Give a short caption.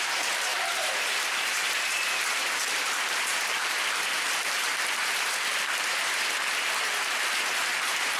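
A large theatre audience applauding, steady and sustained.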